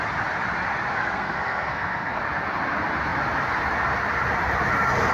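Hull Trains Class 802 bi-mode train approaching through the station at speed, a steady rushing rail and engine noise that swells louder near the end as it draws close.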